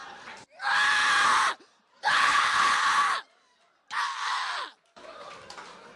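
Three harsh, hoarse screams from one voice through a microphone, each about a second long, with short silent gaps between them.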